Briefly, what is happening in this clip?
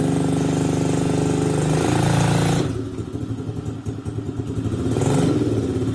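Small go-kart engine with an aftermarket CRF exhaust pipe, cold after sitting unused, running and being revved.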